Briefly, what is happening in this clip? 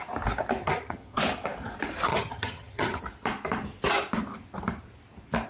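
Plastic-handled scissors snipping plastic ties on toy packaging, with cardboard and plastic being handled: a run of irregular clicks and crackles.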